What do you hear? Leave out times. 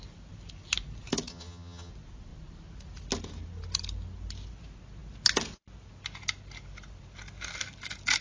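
A craft knife cutting into a bar of soap, with a few sharp clicks.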